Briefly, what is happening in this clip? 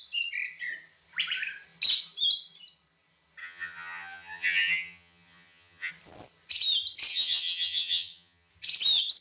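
Oriental magpie-robin (kacer) singing in full voice.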